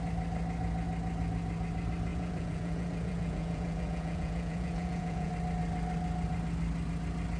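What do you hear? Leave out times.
Mitsubishi Jeep J3 engine idling steadily with an even hum.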